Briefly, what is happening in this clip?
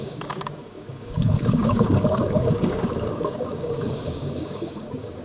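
Scuba diver breathing through a regulator underwater: a short hiss on each inhalation.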